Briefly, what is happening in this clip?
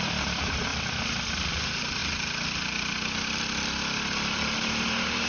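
Briggs & Stratton LO206 single-cylinder four-stroke kart engine heard from on board at racing speed. It rises in pitch under acceleration and drops back off the throttle for the corners several times, over a steady rush of noise.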